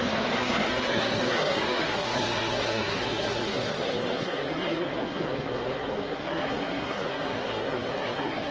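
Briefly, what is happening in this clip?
Heavy diesel truck engine running.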